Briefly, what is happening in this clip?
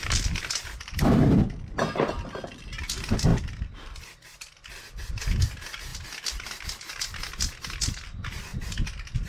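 Aerosol spray paint cans hissing in short bursts, with metal cans clinking and knocking as they are handled and set down on the table.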